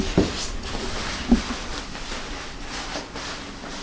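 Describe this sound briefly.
Thick padded envelope-style sleeping bag being folded and pressed flat by hand: its fabric shell rustles and swishes.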